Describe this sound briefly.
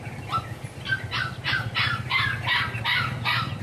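Hand hacksaw cutting through a steel reinforcing bar.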